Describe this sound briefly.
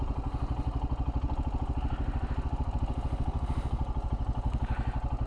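Motorcycle engine idling steadily with an even, fast pulse.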